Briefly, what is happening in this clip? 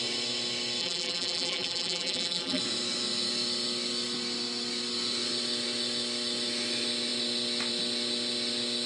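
Steady electrical hum with several fixed tones, and a few faint clicks now and then.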